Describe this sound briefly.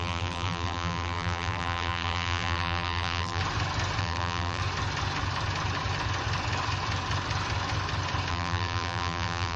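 Farm tractor's engine running steadily at low speed with an even pulse.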